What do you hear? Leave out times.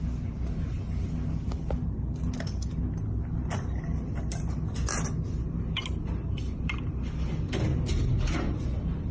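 Light clicks and rattles of jewelled metal links and a belt buckle being handled on a table.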